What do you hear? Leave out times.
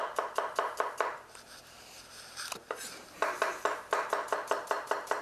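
Chef's knife slicing radishes into matchsticks on a wooden cutting board.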